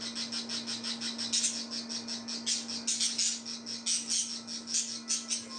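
Budgerigars chirping in a fast, unbroken run of short high chirps, about ten a second, with louder bursts through the middle, stopping just before the end. A low steady hum sits underneath.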